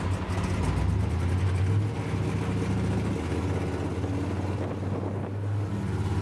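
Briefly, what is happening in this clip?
1957 Chevrolet 3100 pickup's 383 stroker V8, running through headers and Flowmaster dual exhausts, pulling the truck down the road. The engine note rises and drops several times as it accelerates and eases off.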